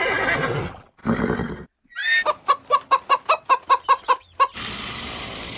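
Chickens clucking in a rapid run of short clucks, about five a second, after a brief harsher animal call at the start. Just before the end it gives way to a steady hiss of a cobra hissing.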